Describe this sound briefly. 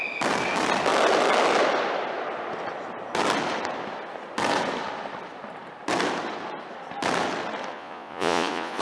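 Aerial firework shells bursting: about ten loud bangs, each trailing off in an echoing rumble.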